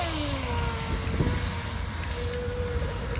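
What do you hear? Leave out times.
Home-built RC speed boat's brushless electric motor (4074 2000kV) whining as the boat runs, over a hissing rush of spray.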